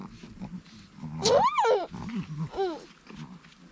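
Chihuahua puppies at play: one loud yelp that rises and falls in pitch about one and a half seconds in, then a shorter, fainter yelp near three seconds.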